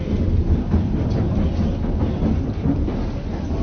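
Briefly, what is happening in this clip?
White Pass & Yukon Route narrow-gauge passenger coach running along the track, heard from inside the car: a steady low rumble of wheels on rails.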